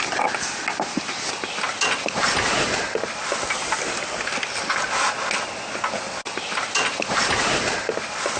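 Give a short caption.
Scattered clicks and taps of hand work on an RV's side wall.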